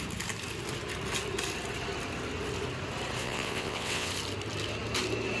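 Clear plastic garment packaging crinkling and rustling as a packed dress is handled and opened, with a few sharper crackles, over a steady low hum.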